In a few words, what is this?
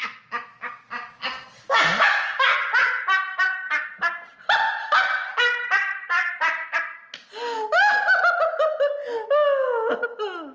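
laughter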